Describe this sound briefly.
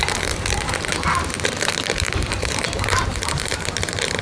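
Clams in the half shell sizzling and crackling on a wire grill over charcoal.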